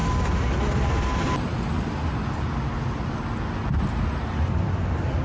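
Street ambience of steady road-traffic rumble, turning a little quieter about a second in, with one short knock about three and a half seconds in.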